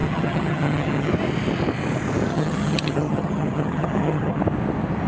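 Jet roar of an Airbus A321's two IAE V2500 turbofans, heard from behind the aircraft as it rolls out down the runway just after landing: a loud, steady, low rumble with a rough crackle.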